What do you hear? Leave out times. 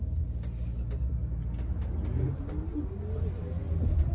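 Inside a moving New Flyer XT40 electric trolleybus.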